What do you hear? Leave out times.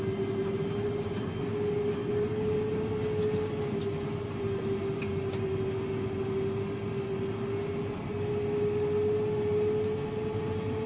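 Fendt tractor driving across a field, heard from inside the cab: a steady low rumble with a whine that drifts slightly up and down in pitch.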